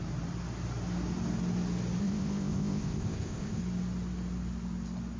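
A steady low mechanical hum, like an idling engine or motor, holding one pitch and growing a little louder about half a second in, over a constant hiss.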